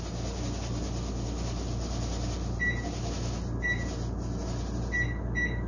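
Microwave oven keypad beeping as a timer is set: four short high beeps, the first about three seconds in and two close together near the end, over a steady low hum.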